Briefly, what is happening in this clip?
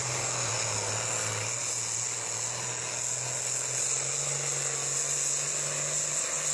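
International Harvester pulling tractor's engine running flat out under load as it drags a weight-transfer sled, with a steady high whine above the engine note.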